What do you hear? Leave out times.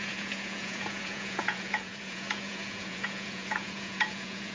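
Shrimp sizzling in butter in a frying pan, stirred with a wooden spatula that gives scattered sharp knocks against the pan.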